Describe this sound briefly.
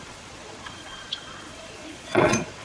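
Kitchen knife cutting cherry tomatoes on a wooden cutting board: about a dozen sharp, irregular taps of the blade striking the board, some in quick pairs and short runs, with quiet between.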